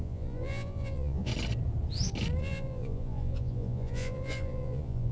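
Black-and-white domestic cat meowing three times, about two seconds apart, each meow rising and falling in pitch, the last one the longest.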